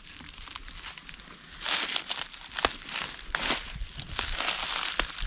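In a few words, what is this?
footsteps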